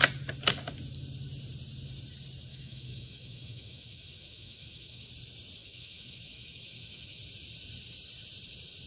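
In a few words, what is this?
rifle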